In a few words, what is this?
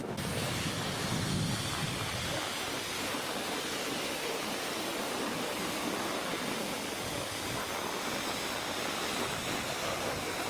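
wind noise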